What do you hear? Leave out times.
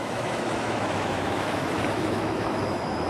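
TTC Flexity Outlook low-floor streetcar running toward the listener on street track, a steady rolling rumble and hiss.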